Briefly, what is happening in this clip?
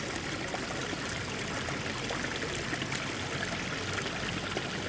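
Floodwater trickling and running steadily at a flooded basement window.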